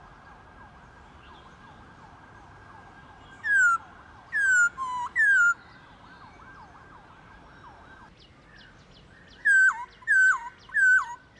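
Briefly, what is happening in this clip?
Black-throated laughingthrush singing.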